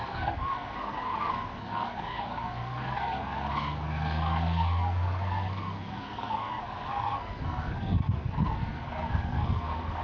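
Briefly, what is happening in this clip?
A large flock of migrating common cranes calling overhead: a continuous chorus of many overlapping trumpeting calls.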